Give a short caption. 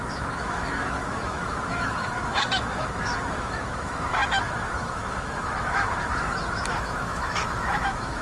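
A large flock of geese honking, many calls overlapping in a steady chorus, with single louder calls standing out now and then.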